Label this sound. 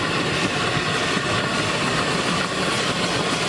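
steam locomotive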